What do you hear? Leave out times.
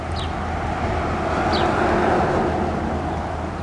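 A road vehicle passing.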